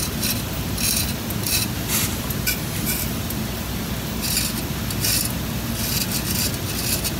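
Mayco Designer Liner squeeze bottle's fine tip scratching across an unglazed bisque mug as black underglaze lines are drawn: short, irregular scratchy strokes in small clusters, over a steady low hum.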